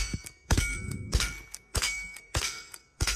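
Henry H001 lever-action .22 rimfire rifle fired in rapid succession, about six shots roughly every half second or so as the lever is worked between them. After the hits, steel targets ring with a clear metallic tone.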